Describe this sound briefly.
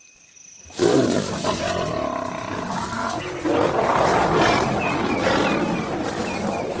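Insects chirp steadily.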